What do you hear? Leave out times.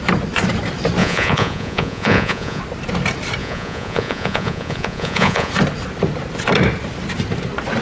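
Range Rover L322's plastic radiator fan shroud being worked out of the engine bay: scattered knocks, clicks and scrapes of plastic against the radiator and hoses.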